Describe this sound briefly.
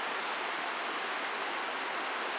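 Steady rush of water from a small stream cascading over rock slabs.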